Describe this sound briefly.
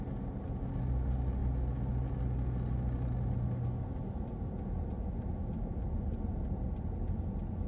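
Car driving along a paved highway, heard from inside the cabin: a steady low rumble of tyre and engine noise.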